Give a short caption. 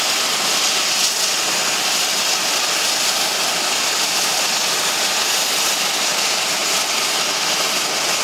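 Beech 1900D's Pratt & Whitney PT6A turboprop engines running steadily while the aircraft stands still, an even turbine hiss and whine with no rise or fall.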